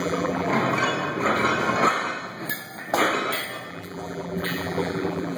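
Metal clinks and knocks of a loaded barbell and its iron plates in a squat rack, over a steady hum of background noise, the loudest knocks about one and a half and two and a half seconds in.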